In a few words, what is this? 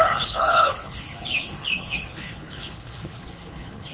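rooster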